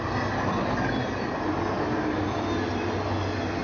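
Freight train's lit-up boxcars rolling past, a steady rumble and clatter of steel wheels on the rails, with a faint wheel squeal now and then.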